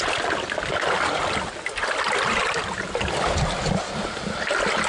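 Shallow river water sloshing and splashing around people wading beside an inflatable boat, with scattered light clicks and knocks.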